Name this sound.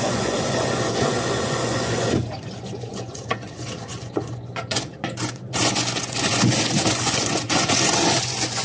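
kitchen tap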